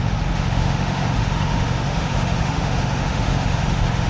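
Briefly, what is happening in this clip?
Allis-Chalmers WD-45 tractor engine running steadily under load as it pulls a tandem disc harrow through plowed ground.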